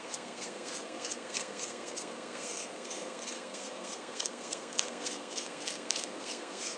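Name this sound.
paintbrush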